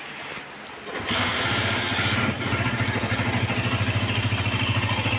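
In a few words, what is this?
motorcycle engine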